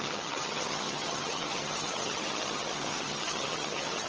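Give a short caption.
Rain falling steadily, an even, unbroken hiss with a fine patter of individual drops.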